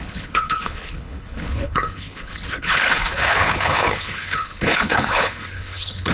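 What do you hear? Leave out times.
Metal shovel scraping and clinking against hollow concrete blocks while mortar is spread along the top of a block wall: a series of short scrapes, a few with a brief metallic ring.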